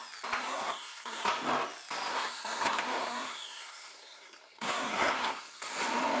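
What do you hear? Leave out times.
Power drill boring holes through a thin plastic drink bottle.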